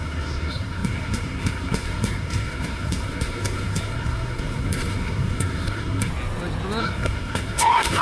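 Riverbank ambience: a steady low rumble under a run of light, sharp clicks, about two or three a second, with a brief voice near the end.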